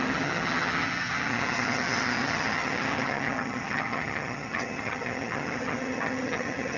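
John Deere 200LC hydraulic excavator's diesel engine running steadily with the hydraulics working as the boom and bucket are moved. Light clicks and knocks join in from about halfway through.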